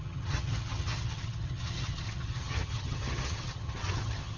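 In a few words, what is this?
rustling leaves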